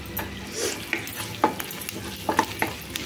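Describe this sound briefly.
Chopped garlic sizzling in melted butter in a nonstick kadai, with a wooden spatula stirring and tapping against the pan in quick irregular clicks.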